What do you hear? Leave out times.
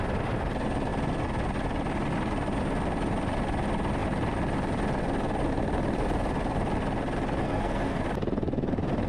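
Helicopter in flight: loud, steady rotor and engine noise heard from inside the cabin with the side door open, with a thin high whine holding steady over it.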